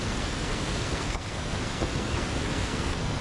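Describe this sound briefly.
Nafakhum waterfall on the Remakri stream, running high and muddy, making a loud, steady rush of falling water.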